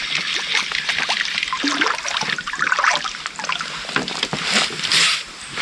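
Water splashing and trickling close by, with many small knocks and clicks of handling.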